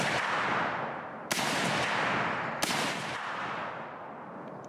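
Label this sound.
rifle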